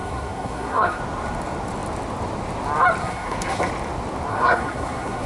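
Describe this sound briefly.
A goose honking.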